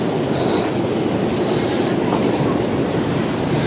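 Steady rain noise, an even hiss and patter with no break.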